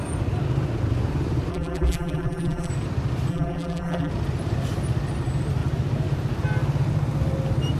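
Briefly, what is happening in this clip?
Diesel engines of large passenger coaches running slowly in a jammed queue, a steady low rumble.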